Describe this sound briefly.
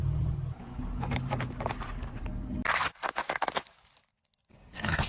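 A car tyre rolling slowly over small objects and crushing them, over a low engine rumble.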